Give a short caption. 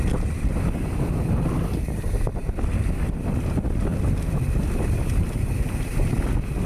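Wind buffeting an action camera's microphone during a fast mountain-bike descent, mixed with the continuous rumble and rattle of knobby tyres and the bike over a rocky dirt trail.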